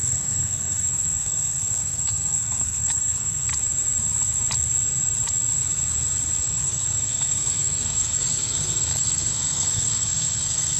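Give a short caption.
Steady, high-pitched insect chorus droning without a break, over a low rumble.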